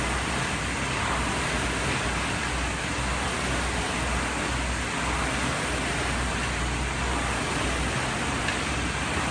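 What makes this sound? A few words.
rowing machine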